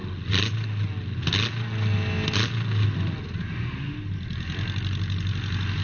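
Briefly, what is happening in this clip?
Stripped race car's engine heard from inside the cabin.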